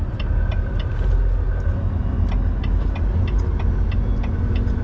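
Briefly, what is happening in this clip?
Semi-truck's diesel engine and road noise heard inside the cab, a steady low drone at highway speed.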